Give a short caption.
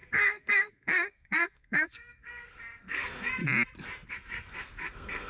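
Mallard duck call blown up close, a string of loud hen quacks.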